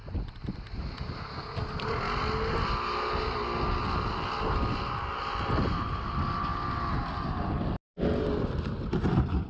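Engine of a side-by-side utility vehicle running under load as it tows an ice fishing house across the ice on a rope, with a steady whine through the middle, and gusty wind on the microphone. The sound cuts out abruptly about eight seconds in.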